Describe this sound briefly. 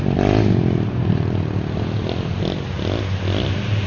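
Four-stroke dirt bike engines revving on the track, rising and falling in pitch.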